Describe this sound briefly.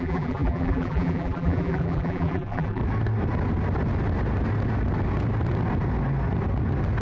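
Aerial fireworks going off in a dense barrage, the bursts merging into a continuous loud rumble.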